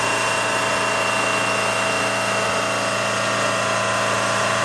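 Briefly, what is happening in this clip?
Old crawler hydraulic excavator running steadily as it swings and works its boom and bucket, with a steady high whine over the engine.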